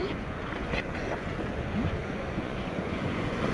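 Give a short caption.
Whitewater rapids rushing and splashing around a kayak, with the paddle blades striking the water and spray hitting the boat.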